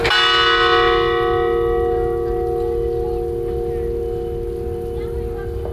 傅鐘, National Taiwan University - Bell
At the university, Bell
Zhoushan Rd, 傅鐘